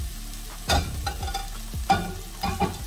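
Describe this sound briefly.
Onion and red bell pepper sizzling in oil in a skillet as ground chicken is tipped in and stirred through with a wooden spoon. The steady sizzle is broken by several sharp knocks against the pan.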